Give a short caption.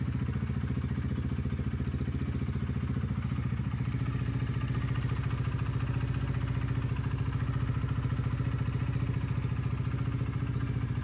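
Honda CBR125R's single-cylinder four-stroke engine idling steadily through a full Scorpion aftermarket exhaust.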